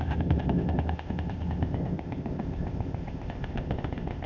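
White storks clattering their bills: a fast, dry rattle of about ten strokes a second that weakens midway and picks up again near the end, over a steady low rumble.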